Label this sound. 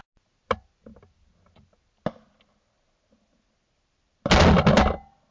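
shotgun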